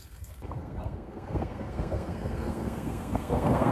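Outdoor wind on the microphone mixed with road traffic: a low, even rumble that sets in about half a second in and grows steadily louder.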